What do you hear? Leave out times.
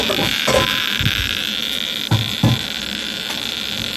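A Soviet DP-5V radiometer and its detector probe being handled.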